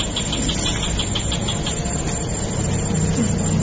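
Insects chirping in a rapid, even pulse, about six chirps a second, fading out about one and a half seconds in, over a steady high-pitched whine and a low rumble.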